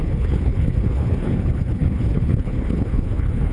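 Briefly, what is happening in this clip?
Motorcycle riding at road speed: a steady heavy rumble of wind on the microphone over the engine, whose note rises and falls a little with the throttle.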